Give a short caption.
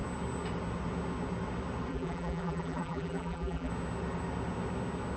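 Steady hum and air rush of shop ventilation and equipment fans.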